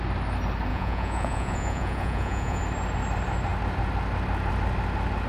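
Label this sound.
truck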